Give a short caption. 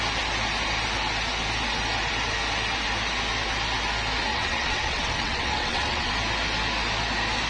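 Band sawmill running steadily, its blade cutting through a teak log, a dense unbroken machine noise.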